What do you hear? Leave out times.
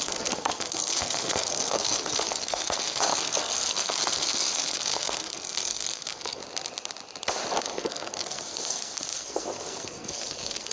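Many fireworks going off at once: a dense, continuous crackle of bangs and pops from firecrackers and rockets.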